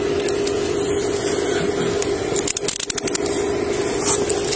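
Metal handcuffs being readied for an arrest, clicking through their ratchet: a quick run of sharp clicks about halfway through, over a steady hum.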